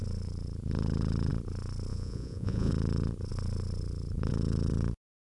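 Black Bengal cat purring up close while its belly is stroked, the purr growing louder and softer in turn with its breathing. It cuts off suddenly about four and a half seconds in.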